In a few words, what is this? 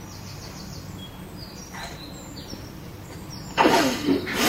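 breathing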